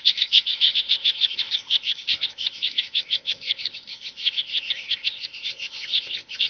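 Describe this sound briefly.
Kingfisher (tengkek udang) chick calling nonstop.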